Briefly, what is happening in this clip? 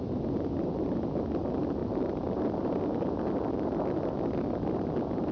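A steady, loud low rumble with no clear pitch or rhythm, unchanging throughout.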